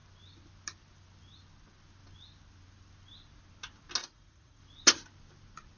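A hand tool working on the end of a power cable while its semiconductor layer is stripped, giving a few sharp clicks and two louder scraping strokes about three and a half and four and a half seconds in. A short rising bird chirp repeats faintly about once a second.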